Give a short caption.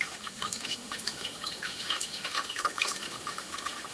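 Water poured from a plastic bottle through a funnel into a miniature steam locomotive's side water tank: a faint, irregular trickle with many small plinks and splashes.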